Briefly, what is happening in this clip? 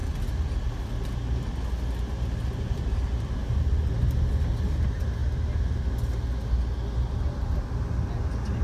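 Steady low rumble of a moving passenger train heard from inside the car, its wheels running on the rails, with faint scattered ticks.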